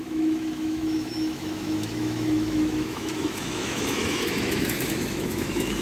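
Level crossing warning alarm sounding a steady pulsing tone as the barriers rise, cutting off about three seconds in; then the noise of road traffic starting to move.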